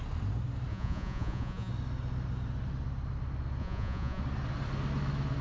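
Scania V8 diesel truck engine running steadily while pulling a loaded low-loader trailer, heard from inside the cab. Its low, even drone firms up about half a second in, with road noise underneath.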